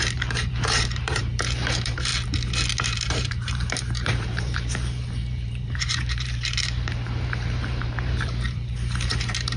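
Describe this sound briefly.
Cat crunching dry kibble while a wooden spoon scrapes and pushes kibble around a wooden tray: rapid irregular crackly clicks and scraping.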